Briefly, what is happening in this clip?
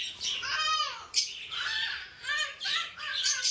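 A flock of budgerigars chirping and chattering, many calls overlapping in quick, busy bursts.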